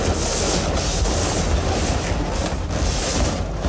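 Latex balloons being handled on a balloon column: rubbing noise, with a few soft thumps.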